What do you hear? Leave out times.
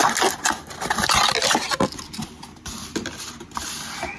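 Cardboard box and loose trading cards being handled.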